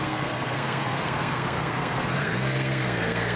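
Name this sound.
motorcycle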